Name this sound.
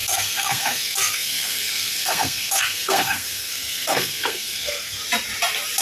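stir-frying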